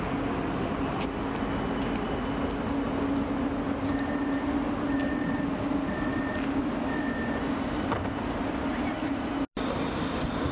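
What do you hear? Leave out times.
Pesa Fokstrot low-floor tram running with a steady low hum, heard first from inside the passenger cabin.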